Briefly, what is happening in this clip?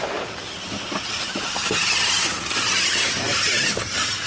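R/C rock crawler driven hard over rock and loose dirt.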